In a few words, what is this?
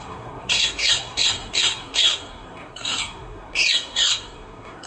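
parakeet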